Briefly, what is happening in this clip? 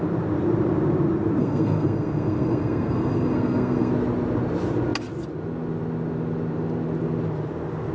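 Steady engine hum and road noise of a car driving along, heard from inside the cabin.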